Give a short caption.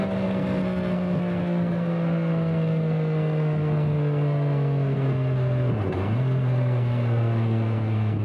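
2017 Triumph Street Triple 765 RS three-cylinder engine through a Scorpion Serket Taper carbon slip-on exhaust, heard from the rider's seat on the move.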